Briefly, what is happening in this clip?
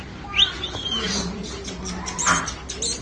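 Golden retriever puppies giving a few short, high-pitched rising whines and yips.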